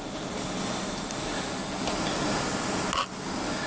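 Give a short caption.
Steady hiss with two sharp knocks, most likely the camera bumping the fuel tank's filler neck.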